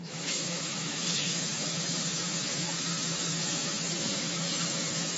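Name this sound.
hiss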